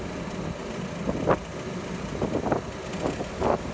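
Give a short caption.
Car driving slowly, heard from inside the cabin: a steady low rumble of engine and road noise.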